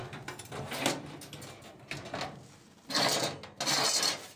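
Steel tool cabinet drawers being shut and slid open on their runners: sharp metal knocks in the first second, then a longer sliding rattle about three seconds in.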